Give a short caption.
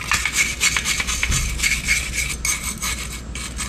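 Small hand wire brush scrubbing surface rust off a rusty steel bracket in quick back-and-forth strokes, a dry scratchy rasp. It goes in two bouts.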